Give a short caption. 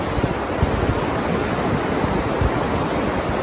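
Ocean surf breaking and washing up a sandy beach, a steady rushing without pause, with wind rumbling on the microphone.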